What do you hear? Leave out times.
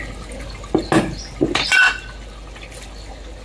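A knife cutting through a large silver carp on a wooden chopping board: about a dozen sharp, wet knocks at irregular intervals.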